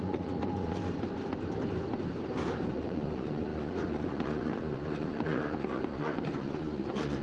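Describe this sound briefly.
Wheels of a sled on a Wiegand summer bobsled run rumbling steadily along its stainless steel trough, with occasional sharp scrapes and clacks.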